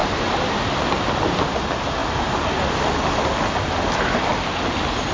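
Steady city street traffic noise from vehicles on a busy downtown road.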